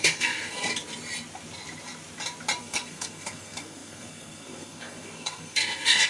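Steel spoon scraping and clinking against steel vessels as boiled cauliflower and potato are scooped out, with a short metallic ring. There is a cluster of clinks at the start, scattered single taps, and a second cluster near the end.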